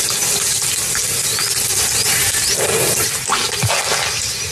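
Wet, slimy squelching as a Nile crocodile lays an egg into her nest chamber, loudest about three seconds in, followed by a few soft clicks.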